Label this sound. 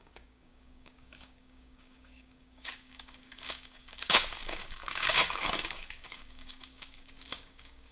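card pack wrapper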